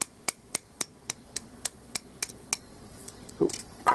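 Light hammer taps on a drill bit used as a punch to drive the retaining pin out of a sandblast gun. The taps are metal on metal at about four a second, then come slower and more irregular, with a few heavier knocks near the end.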